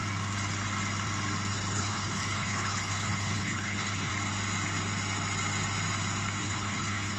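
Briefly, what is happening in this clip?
Traditional Chinese medicine pill making machine running steadily.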